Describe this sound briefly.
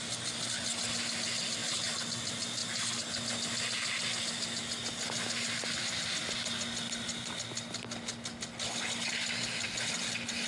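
Lawn sprinkler spraying with a steady hiss.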